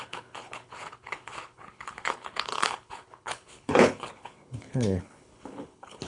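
Scissors cutting through a sheet of paper, a quick run of short snips through the first three and a half seconds, followed by the paper rustling as it is handled.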